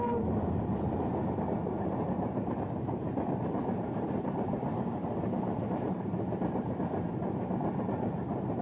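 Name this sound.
passenger train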